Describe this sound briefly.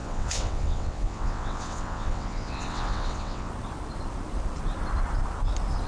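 Wooden sticks knocking and clattering as they are stood upright against a shelter frame, with rustling and footsteps in dry leaf litter.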